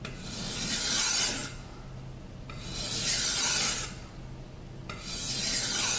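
Steel wakizashi blade pushed along a wet high-grit whetstone in three long sharpening strokes, each a little over a second, with short pauses between.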